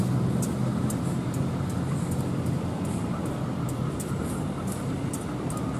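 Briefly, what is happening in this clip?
KAI CC206 diesel-electric locomotive running light at low speed, its diesel engine humming.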